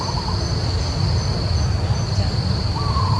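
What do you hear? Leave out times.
Outdoor ambience of insects making a steady high-pitched buzz.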